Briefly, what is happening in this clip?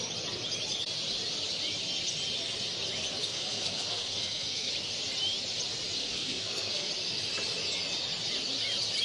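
A hall full of caged show finches (goldfinches, canaries and their hybrids) singing together in a dense, continuous chorus of overlapping chirps and trills, over a low background murmur.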